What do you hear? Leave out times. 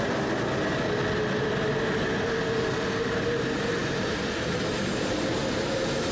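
E956 ALFA-X test Shinkansen pulling away from a platform, its electric traction motors giving a whine that rises slowly in pitch as the train gathers speed, over steady running noise.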